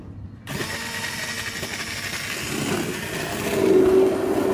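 Immersion (stick) blender starting less than a second in and running steadily as it purées a sauce in a pot, its note growing louder near the end. A short knock comes just before it starts.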